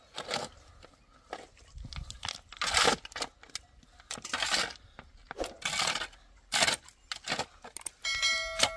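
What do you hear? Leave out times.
Shovel digging into stony soil.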